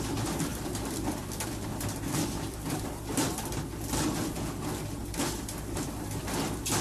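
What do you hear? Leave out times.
Fishing boat's engine running steadily under the rush of sea water along the hull, with frequent sharp splashes and slaps as tuna are jerked from the water and swung aboard on poles.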